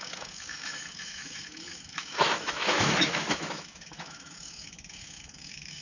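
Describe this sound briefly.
Small ice-fishing spinning reel being cranked fast.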